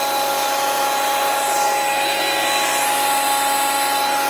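Parkside PADM 1250 A1 jointer-planer running steadily: motor and spinning cutterhead give a constant whine over a rushing noise, with no cut being taken.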